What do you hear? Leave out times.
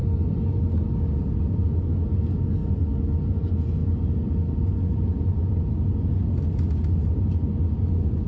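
Cabin noise of an Airbus A320-232 on final approach, heard at a window seat over the wing: a loud, steady rumble of its IAE V2500 engines and the airflow over the extended flaps, with a steady hum running through it.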